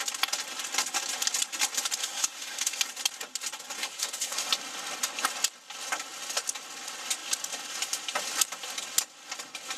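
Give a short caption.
Large hail, about an inch and a quarter across, pelting the roof and windshield of a vehicle with rain, heard from inside the cabin as a dense, irregular clatter of hard hits.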